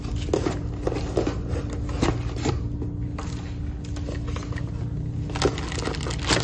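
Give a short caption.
Bubble wrap and plastic packaging rustling and crinkling as it is handled and pulled from a cardboard box, with scattered sharper clicks and crackles.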